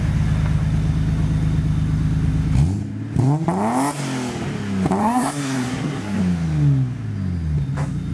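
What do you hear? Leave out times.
1982 Toyota Celica Supra's 5M-GE inline-six running through a Greddy header and 3-inch exhaust as the car is driven.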